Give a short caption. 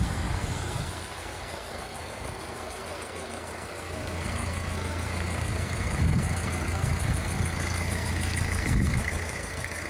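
Mercedes-Benz Sprinter van's engine idling steadily, with a few short thumps and knocks.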